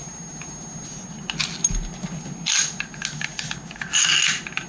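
Small metallic clicks and scrapes from a Llama .32 pistol's slide, recoil spring and guide as they are handled and fitted during reassembly. Quiet at first, then scattered clicks from about one and a half seconds in, the loudest near the middle and a cluster near the end.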